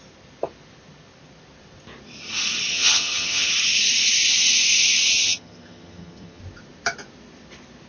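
One hissing spray burst of about three seconds from a hand-held nozzle aimed into the cassette deck's transport mechanism, building quickly and then cutting off sharply. There are a few faint handling clicks around it.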